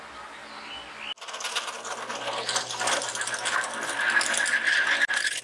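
Drill press boring through a steel disc, about a second in: a dense metal-cutting noise over the machine's running, with a high squeal from the bit that grows strongest near the end and cuts off suddenly.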